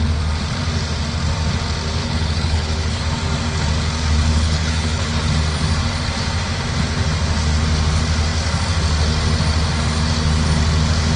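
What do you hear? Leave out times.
Tractor engine idling steadily, heard close up.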